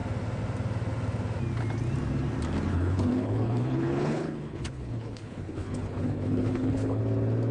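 Vehicle engine heard from inside the cabin while driving off. It pulls up in pitch, drops at a gear change about four and a half seconds in, then climbs again.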